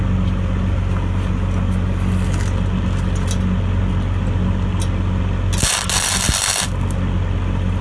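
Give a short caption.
Gasless flux-core wire welder (Sealey MightyMig 100) at its minimum power and wire-speed settings, striking two short spot welds on thin sheet steel.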